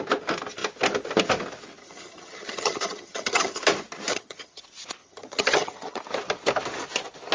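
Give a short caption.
Irregular rustling, clicking and tapping of hands fitting a new leather e-brake boot into a plastic center console, with handling noise close to the microphone.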